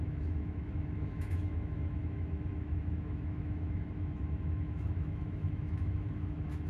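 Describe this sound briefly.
Hitachi Class 385 electric multiple unit running at steady speed, heard from inside the carriage: a low rumble of wheels and bogies under a steady motor hum.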